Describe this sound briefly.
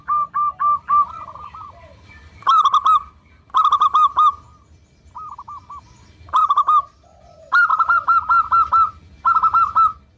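Local zebra dove (perkutut) singing.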